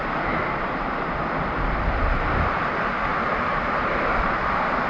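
Steady rush of water from a small waterfall and stream running over rocks.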